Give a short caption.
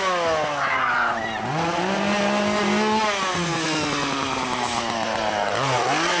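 Small two-stroke chainsaw engine revved again and again, its pitch climbing, holding.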